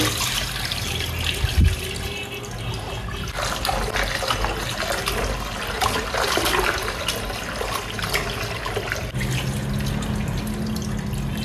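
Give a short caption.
Tap water running into a stainless steel bowl of cut potato strips as hands swish them about to rinse them.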